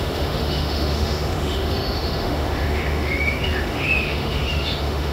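Songbirds singing faintly: scattered short chirps and whistles, busiest between about two and a half and four and a half seconds in, over a steady low background rumble.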